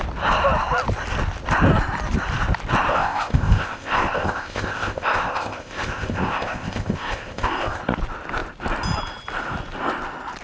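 Running footsteps on a dirt and leaf path in a steady rhythm, with gear rustling at each stride. The rhythm breaks off near the end as the runner comes to a stop.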